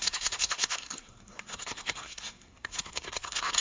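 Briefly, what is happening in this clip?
A knife scraping and shaving a thin wooden stick, in several runs of quick strokes with short pauses between them.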